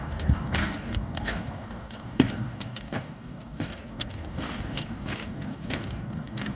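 Keys jingling as someone walks, with scattered clicks and a low uneven rumble of wind on the microphone.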